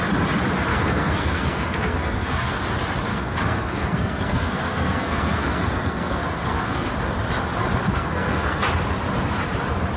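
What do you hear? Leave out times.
Freight train of crude-oil tank cars rolling past.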